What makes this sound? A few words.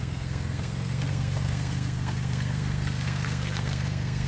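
engine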